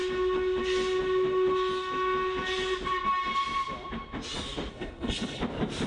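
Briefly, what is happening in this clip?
Steam locomotive whistles from several engines in turn.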